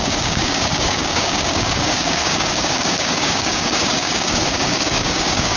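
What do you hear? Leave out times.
Steady rushing noise with a few faint clicks.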